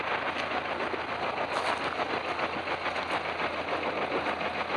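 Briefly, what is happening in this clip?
Porsche 356's air-cooled flat-four engine idling steadily, its rear engine lid open.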